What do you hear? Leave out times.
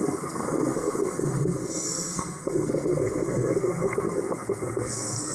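Scuba diver breathing through a regulator underwater.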